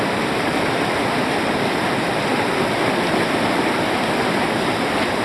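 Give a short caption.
River water rushing over and between boulders in shallow rapids, a steady unbroken rushing.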